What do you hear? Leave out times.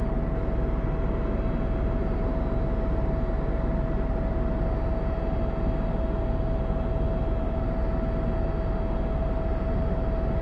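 Tour helicopter in flight, heard on board: a steady, unchanging rotor and engine noise with one constant whine above it.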